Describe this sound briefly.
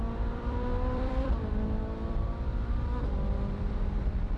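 Ferrari 458 Spider's naturally aspirated V8 accelerating hard several times, its note rising and stepping down with each quick upshift, in about four bursts. A steady low wind rumble from open-top driving runs underneath.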